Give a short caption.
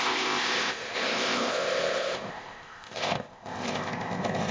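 Mini pulling tractor's engine running at full throttle while dragging a weight-transfer sled.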